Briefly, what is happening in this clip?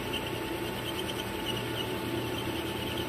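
Hafco AL-356V metal lathe running steadily with a constant whine while a cutter opens out a hole in the spinning workpiece.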